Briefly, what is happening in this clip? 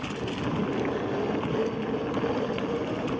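Inmotion V14 electric unicycle riding fast over a dirt trail: steady tyre and wind noise.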